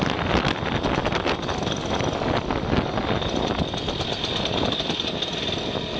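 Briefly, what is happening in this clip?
A motor vehicle's engine running steadily at road speed, mixed with wind rushing over the microphone.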